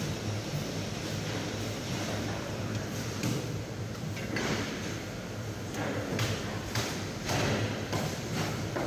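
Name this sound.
chopping block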